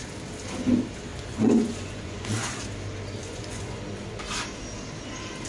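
Hands kneading sticky, still-shaggy bread dough on a floured counter, at the early messy stage of kneading. There are two dull thumps about a second in, the second louder, then soft scrapes, with a plastic dough scraper working the dough.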